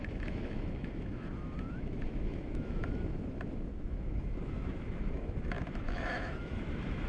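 Airflow of a paraglider in flight buffeting an action camera's microphone on a selfie stick: a loud, steady rush of wind noise, heaviest in the low end.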